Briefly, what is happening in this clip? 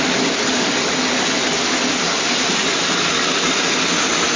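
Märklin HO model trains running around the layout: a steady mechanical whir of their small electric motors and wheels on the metal track.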